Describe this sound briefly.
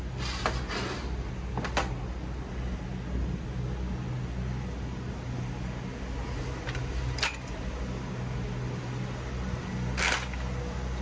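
MAN TGX truck's engine running with a steady low drone. A few sharp clicks and two longer stretches of rustling handling noise sound over it.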